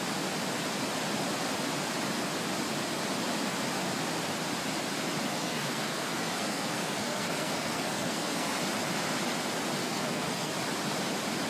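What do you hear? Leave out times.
Waterfall in spate: a heavy flow of muddy floodwater plunging down a rock cliff, making a steady, unbroken rush.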